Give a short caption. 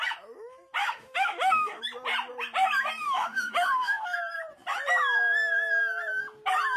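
Miniature schnauzer barking.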